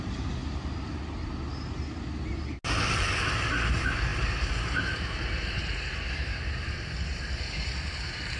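Steady outdoor background noise with a low rumble. About two and a half seconds in, an abrupt cut brings a brighter hiss and a few faint short high notes.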